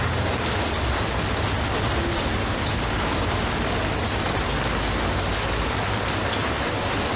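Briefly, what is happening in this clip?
Steady rain falling on leaves and foliage, with individual drops ticking close by.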